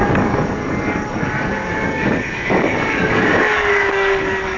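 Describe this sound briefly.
Wind buffeting the microphone, with the thin whine of a GWS Corsair RC foam plane's electric motor and propeller flying overhead.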